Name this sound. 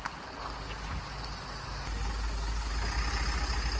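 truck engine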